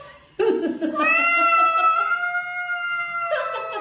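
Cat yowling at another cat in a standoff: a short rough growl about half a second in, then one long drawn-out wailing yowl lasting over two seconds, then a couple of short growly calls near the end. It is a threat yowl from a cat with its ears back, swatting at the other.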